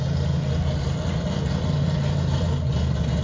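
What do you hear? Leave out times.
Lowered square-body pickup truck's engine running at low speed with a deep, steady rumble as it drives slowly by.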